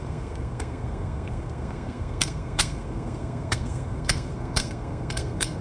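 Poker chips clicking as they are handled and stacked at the table: about nine sharp, separate clicks over a low, steady room hum.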